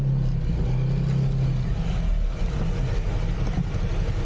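Yamaha Aerox V2 scooter's single-cylinder engine running, with a steady low hum that is strongest in the first two seconds, over a rumble of wind on the microphone.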